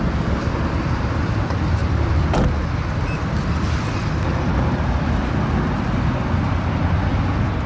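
Steady low rumble of motor-vehicle noise, with a single sharp click about two and a half seconds in.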